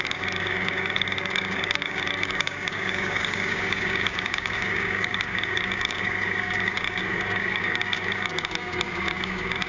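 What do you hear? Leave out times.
Trail motorcycle engine running at a steady cruise on a dirt track, with wind rush over a camera mounted by the front mudguard.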